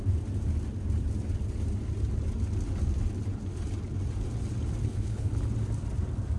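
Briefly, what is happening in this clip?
Surf breaking and washing up the beach in slow swells.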